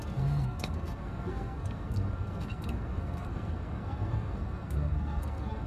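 Steady low rumble of a car running, heard from inside the cabin, with scattered small clicks from chewing and the crinkling foil wrapper of a shawarma.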